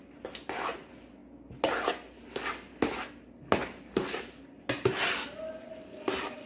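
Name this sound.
pot stirring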